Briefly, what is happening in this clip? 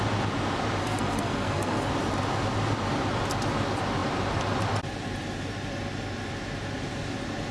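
Steady highway road noise inside the cabin of a 2003 Acura MDX cruising on the interstate: an even rush with a low hum.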